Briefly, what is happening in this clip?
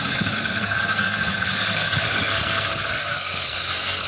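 Small petrol engine of a handheld brush-cutter-style paddy reaper running steadily just after being pull-started, its pitch shifting a little at times.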